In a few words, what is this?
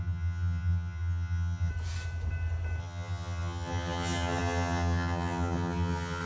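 diesel locomotive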